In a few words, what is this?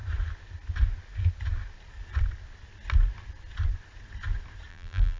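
footsteps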